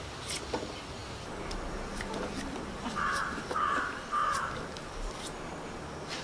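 A crow cawing three times in quick succession about halfway through, over scattered sharp clicks of a knife cutting through raw papaya and chunks dropping into a clay pot.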